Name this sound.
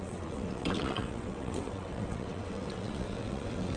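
coffee equipment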